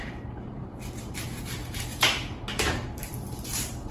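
Dry, papery onion skin crackling and rustling as it is peeled off a whole onion, in several short crackles, the loudest a little past the middle.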